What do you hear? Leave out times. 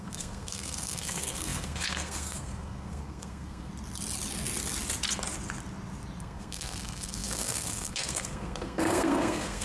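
Backing paper being peeled off strips of two-sided tape on a paper print, crackling and crinkling in several bursts.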